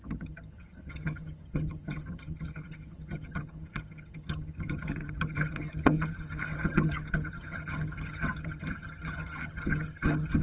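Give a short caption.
Water lapping and slapping against the hull of a small Naples Sabot sailing dinghy moving in light air, with many small irregular knocks over a steady low rumble.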